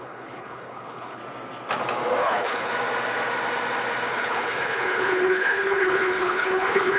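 Metal lathe switched on about two seconds in and running, turning a metal workpiece in a four-jaw chuck while a half-inch screw machine drill in the tailstock chuck starts cutting. A steady tone joins the running sound from about five seconds in as the drill bites.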